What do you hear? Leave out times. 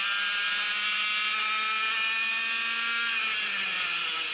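Vortex MiniRok 60 cc single-cylinder two-stroke kart engine at racing revs, heard from on board. Its pitch climbs steadily along each straight and drops sharply several times as the driver lifts for the corners.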